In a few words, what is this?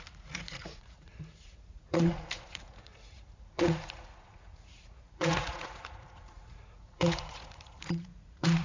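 axe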